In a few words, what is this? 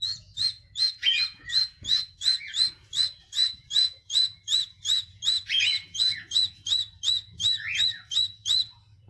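cockatiel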